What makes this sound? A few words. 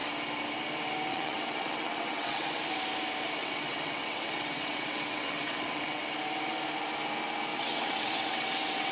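belt sander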